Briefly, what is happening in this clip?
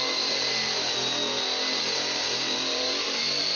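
Eastwood Contour SCT surface-conditioning tool running with an abrasive drum, grinding old paint off a car's steel body panel: a steady motor whine over a rough grinding noise.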